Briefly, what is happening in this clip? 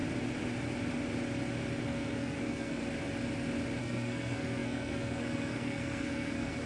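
A machine running with a steady hum made of several held tones, low and high.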